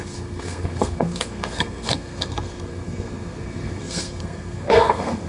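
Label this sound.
blender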